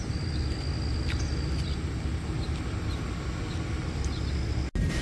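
Outdoor ambience: a steady low rumble with a few short bird chirps and a thin, high, steady note that comes and goes above it. About four and a half seconds in it cuts abruptly to steady falling rain.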